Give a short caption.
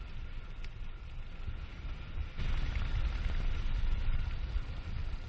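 Wind rushing over the microphone and tyre rumble on asphalt from a bicycle descending a paved path, with small scattered ticks and rattles.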